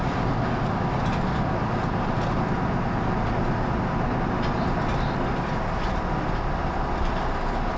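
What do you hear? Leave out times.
Isuzu PKG-LR234N2 city bus's inline-six diesel engine and running noise.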